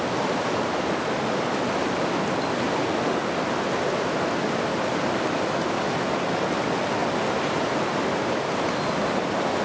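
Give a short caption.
Van Duzen River in near-flood, a steady rush of fast, high water.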